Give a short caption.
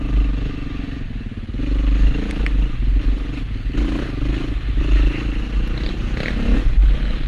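Dirt bike engine under way on a rough trail, heard from a helmet camera with wind rumble on the microphone.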